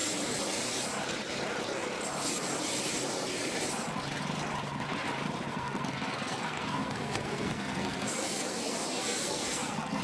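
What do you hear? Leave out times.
Wood-Mizer LX55 portable bandsaw mill running steadily while its band blade cuts lengthwise through a log, with a high hiss that comes and goes several times.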